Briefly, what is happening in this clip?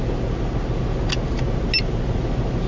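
Car engine idling steadily, heard from inside the cabin as a low hum, with a few faint light clicks and several very short high beeps scattered through it.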